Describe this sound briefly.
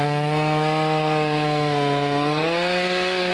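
Two-stroke chainsaw cutting wood.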